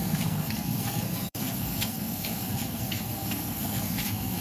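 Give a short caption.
Fried rice being stir-fried in a large metal wok: a metal spatula scraping and clicking against the pan over a steady sizzle.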